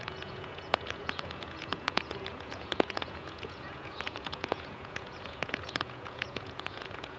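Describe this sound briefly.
Raindrops falling, with many irregular sharp taps and patters over a steady hiss of rain.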